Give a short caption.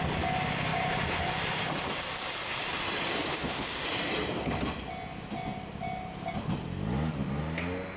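JR Kyushu Kiha 47/140 'Hayato no Kaze' diesel railcar passing.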